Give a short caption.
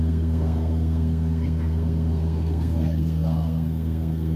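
Cabin drone of a twin-turboprop airliner climbing after takeoff: a steady, loud propeller and engine hum with several even tones layered over a low rumble, holding constant throughout.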